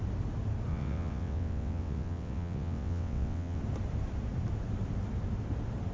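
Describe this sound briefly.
Fast river current rushing over rapids: a steady, unbroken rush of water.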